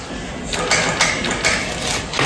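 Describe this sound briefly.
A plastic bag rustling and crinkling in the hands as it is pulled over a tractor diesel engine's fuel injection pump.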